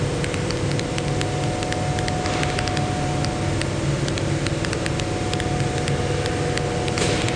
Glasgow, UK - Interference Between Platforms 5-6
Recorded with an Audio-Technica AT825b (stereo x/y) into a Sound Devices 633.